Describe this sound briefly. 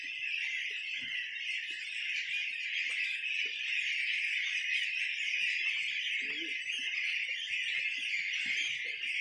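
A large flock of 18-day-old goslings peeping all together in a steady, high-pitched chorus.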